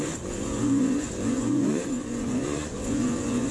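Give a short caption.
Beta dirt bike engine under way on a loose trail, revving up and dropping back again and again as the throttle opens and closes.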